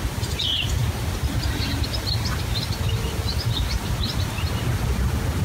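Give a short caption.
Small birds chirping in the background, many short high chirps, over a steady low rumble.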